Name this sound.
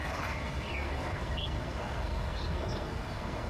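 birds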